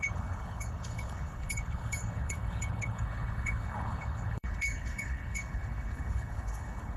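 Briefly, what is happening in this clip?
Small metal cattle bell tinkling in short, irregular clinks, over a low steady rumble.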